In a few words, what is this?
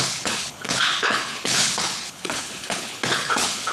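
boxing punches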